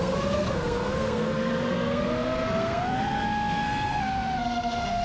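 FPV drone's electric motors whining, the pitch wavering and gliding with throttle changes. The whine climbs steadily over about three seconds, then holds high.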